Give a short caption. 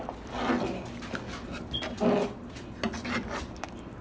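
Metal spoon stirring a thick stew in a large metal pot, with scattered clinks and scrapes of the spoon against the pot.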